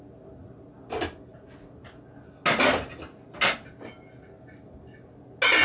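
Pots and dishes being handled at a kitchen sink: a few sharp metal-and-crockery clatters with small clinks between, the loudest about two and a half seconds in and again near the end.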